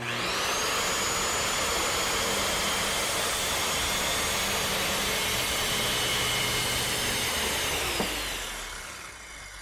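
Corded Skil circular saw starting up and cutting across a 1x12 board: a loud, steady high whine with cutting noise. About eight seconds in, the trigger is released and the motor spins down with a falling whine.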